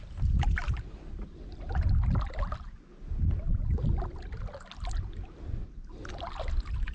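Paddle strokes from a small wooden canoe: repeated splashes and gurgles of water, a stroke every second or two.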